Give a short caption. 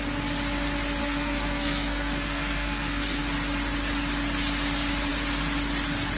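Line-X polyurea spray rig running steadily: a constant machine hum under the hiss of the spray gun applying coating.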